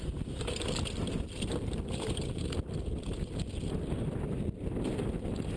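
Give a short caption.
Downhill mountain bike ridden fast over a rocky dirt trail: a steady wind rumble on the camera microphone with tyre noise on loose gravel, and scattered sharp knocks and rattles from the bike over bumps.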